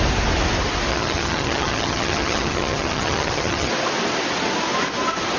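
Steady rushing noise of a muddy flash flood surging down a rocky riverbed, carrying stones and debris.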